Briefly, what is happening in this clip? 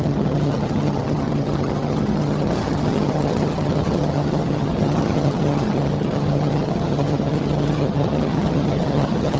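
Wind buffeting the microphone over the steady rumble of a harbour ferry under way, with no let-up.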